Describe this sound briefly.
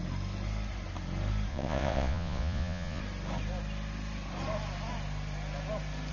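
Small loaded pickup truck's engine running at steady revs as the truck works through mud and rubble, with brief voices over it.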